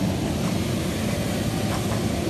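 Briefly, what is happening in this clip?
Supermarket background noise.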